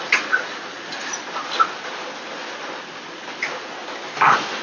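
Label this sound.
knock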